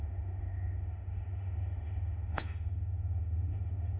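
Tee shot: a golf club strikes the ball once, a sharp, ringing crack about two and a half seconds in. A steady low rumble sits underneath.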